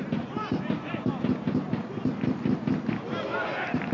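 Live football-match sound from the pitch: voices calling, over a quick, fairly regular run of sharp knocks, about four a second.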